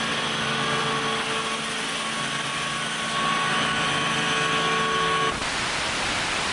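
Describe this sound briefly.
CKE 18-inch, 185-watt exhaust fans running: a steady motor hum with the rush of moving air.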